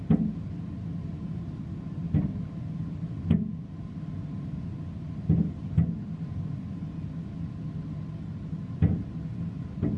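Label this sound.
fireworks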